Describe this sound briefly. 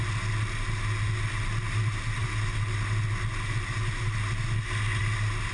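Combine harvester running steadily through a corn field, a loud constant low drone.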